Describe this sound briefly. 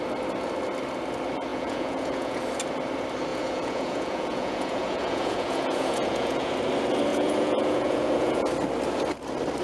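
Road and engine noise inside a moving car at motorway speed: a steady rush with a hum whose pitch drifts slightly up and down as the speed changes. There are a few brief sharp clicks.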